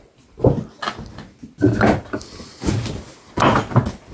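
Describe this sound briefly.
Footsteps over loose slate rubble and scattered wooden boards.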